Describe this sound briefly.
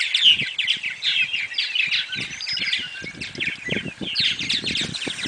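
A colony of purple martins calling: many overlapping, rapid chirps and chattering calls at once, with scattered low thumps and rumbles underneath.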